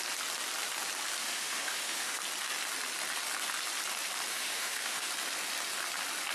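Waterfall pouring into a shallow rocky stream: a steady rushing hiss of falling and flowing water.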